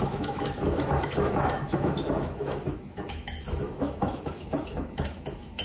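Small wire whisk beating a thin milk-and-flour batter in a bowl: a fast, uneven run of light clicks and taps as the wires strike the bowl, to break up the lumps.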